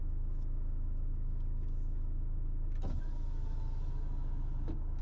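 Car engine idling, heard from inside the cabin: a steady low hum, with a few sharp clicks about two and a half seconds in and again near the end.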